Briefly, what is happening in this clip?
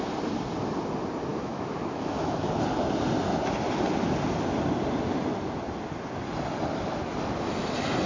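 Ocean surf.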